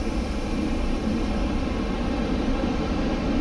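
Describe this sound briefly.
E5 series Shinkansen bullet train pulling out of the station alongside the platform: a steady rushing hum of the electric train that grows gradually louder as it gathers speed.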